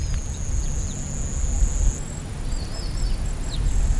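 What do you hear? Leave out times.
An insect trilling in a steady high buzz that breaks off and starts again, with scattered short bird chirps. A low fluttering rumble, wind buffeting the microphone, runs underneath.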